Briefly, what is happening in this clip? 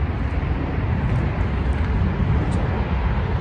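Outdoor background ambience: a steady low rumble with no distinct events.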